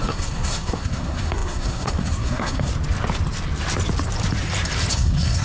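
Footsteps on packed, icy snow: crisp crunches at a walking pace of about two steps a second, over a steady low rumble that grows a little louder near the end.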